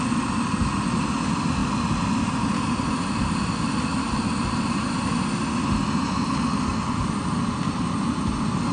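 Portable gas camping stove burner running with a steady rushing hiss, heating water to the boil.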